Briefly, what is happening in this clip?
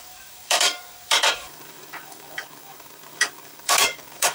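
A handful of short sharp clicks in uneven pairs.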